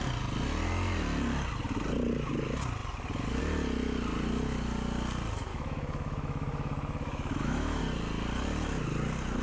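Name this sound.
dirt bike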